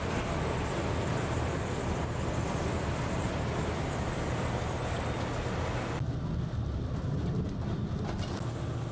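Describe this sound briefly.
Inside a moving coach: a steady low engine drone with tyre and road rumble.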